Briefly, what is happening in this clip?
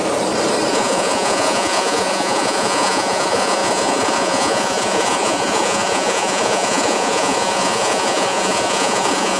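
Handheld gas torch burning with a steady loud hiss while heating a copper pipe joint on a hot-water baseboard heater for soldering.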